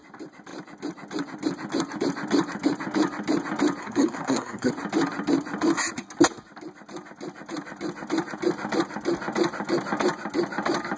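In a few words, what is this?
stationary engine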